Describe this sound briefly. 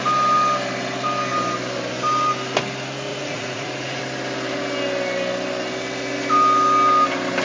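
Cat 262C skid steer's diesel engine running as it pushes dirt.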